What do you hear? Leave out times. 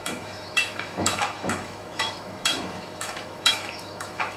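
Wooden chopsticks stirring raw pork chunks through caramel sauce in a stainless steel pot, knocking against the metal sides in about a dozen irregular sharp clicks, each with a short metallic ring.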